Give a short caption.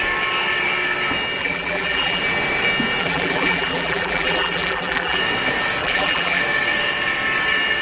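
3-rail O-gauge model train running along the layout track, a steady rumble of wheels and motor on the rails, with a faint high tone pulsing on and off over it.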